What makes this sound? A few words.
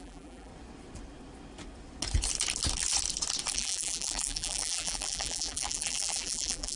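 card pack wrapper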